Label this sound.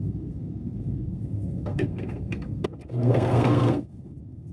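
sewing machine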